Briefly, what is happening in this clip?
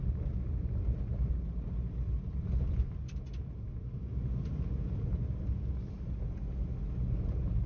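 Steady low rumble of a car driving on a rough asphalt road, heard from inside the cabin: engine and tyre noise, with a few faint clicks.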